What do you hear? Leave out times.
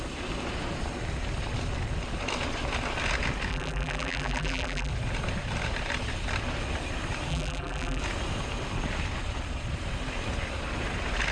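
Wind rushing over the microphone of a mountain bike in motion, a steady loud rumble, with a few short knocks and rattles along the way.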